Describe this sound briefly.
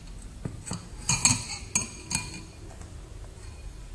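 Kitchenware clinking as a stainless steel mesh strainer and a ceramic bowl are set down and knocked together.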